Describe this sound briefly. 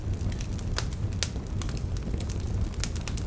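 Wood fire crackling: irregular sharp pops and snaps over a steady low rumble, a few louder pops now and then.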